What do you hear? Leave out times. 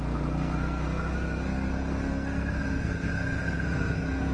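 Royal Enfield Super Meteor 650's 648 cc parallel-twin engine and exhaust under way. It runs at low, steady revs.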